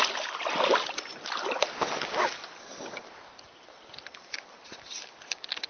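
Water sloshing and splashing around a small boat, strongest in the first three seconds. Then a spinning reel being handled and wound, with a few light clicks near the end.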